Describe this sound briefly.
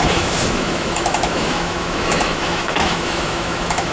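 Scattered sharp clicks of a computer mouse and keyboard, about eight in all.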